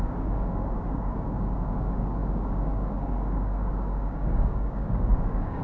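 Steady low road and engine rumble inside the cabin of a Ford Everest SUV driving on the highway, with a few louder bumps about four and a half seconds in.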